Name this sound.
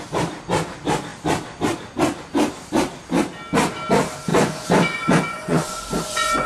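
steam locomotive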